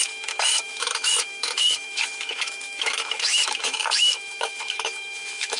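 Skil Masters cordless drill-driver backing screws out of a metal light housing: a quick run of short whirring bursts, several rising briefly in pitch as the motor spins up.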